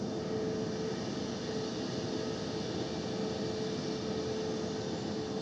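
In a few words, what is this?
jet engine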